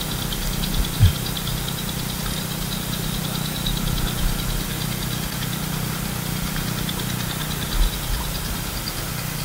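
Steady low hum like a small engine running, with a faint high steady buzz over it and two short low thumps, one about a second in and one near the end.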